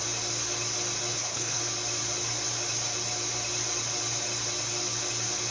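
KitchenAid Artisan stand mixer running steadily, its wire whisk beating egg whites into meringue in a glass bowl. It gives an even motor hum with a hiss.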